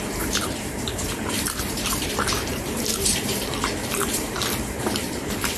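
Close-miked wet chewing and lip-smacking of spoonfuls of soft food, with many short, sharp mouth clicks.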